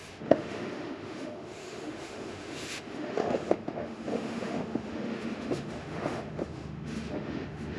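Wooden purlin boards being handled: light knocks, taps and scraping of lumber against lumber as hands grip and shift the boards, with one sharper knock about half a second in.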